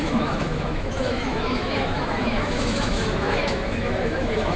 Zhabei District, Shanghai - soundwalk
From the subway underground passage into, After many underground shopping street, Enter the subway station, The crowd, Binaural recording, Zoom H6+ Soundman OKM II